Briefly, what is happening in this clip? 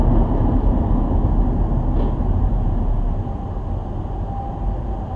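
Steady road and engine rumble of a car driving on a highway, heard from inside the cabin through a dashcam microphone.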